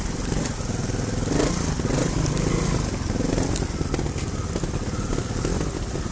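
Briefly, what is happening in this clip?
Trials motorcycle engines running at low speed over rocks, the revs rising and falling in short throttle blips.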